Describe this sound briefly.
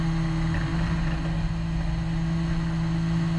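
Ginetta G20 GTR rally car engine heard from inside the cabin, running steadily at low, nearly constant revs as the car rolls slowly, with a steady drone throughout.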